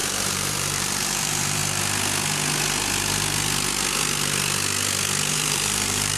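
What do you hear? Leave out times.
Al-Ghazi tractor's diesel engine running steadily under load, driving a PTO thresher, with an even hiss from the threshing machine over the engine hum.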